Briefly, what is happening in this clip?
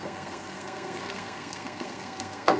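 Egg omelette with spinach sizzling steadily in a frying pan.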